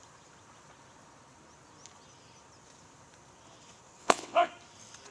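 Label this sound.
catcher's mitt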